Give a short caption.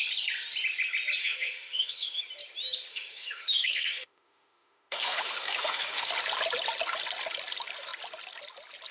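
Recorded forest birdsong played through the speaker of an ANFURIG HFD-600 white noise machine: many birds chirping and singing.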